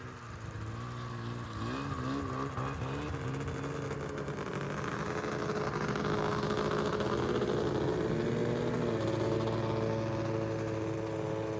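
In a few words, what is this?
snowmobile engine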